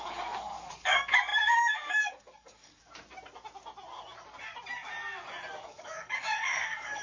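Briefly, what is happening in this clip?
Gamefowl roosters crowing, with hens clucking.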